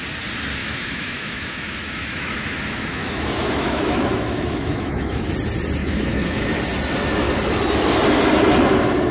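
Jet airliner engines running up for take-off: a dense rushing noise with a faint high whine over it, swelling slowly and loudest near the end.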